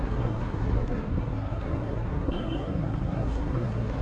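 Bajaj Dominar 400's single-cylinder engine running steadily under way, mixed with wind rush on a helmet-mounted action-camera microphone.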